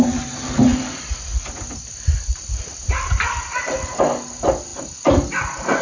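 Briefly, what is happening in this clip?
Wooden boards being shifted and set on a Wood-Mizer sawmill's steel bed: scattered knocks and clunks of wood against metal.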